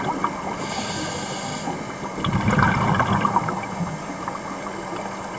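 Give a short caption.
Underwater gurgling and bubbling.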